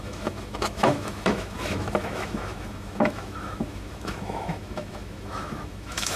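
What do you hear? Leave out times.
Scattered clicks, knocks and scrapes of hands working plastic parts and a wiring harness in a car's front end while a horn is being fitted behind the radiator. The sounds come in short clusters.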